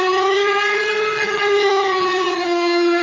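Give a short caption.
E57 electric motor siren sounding a test alarm.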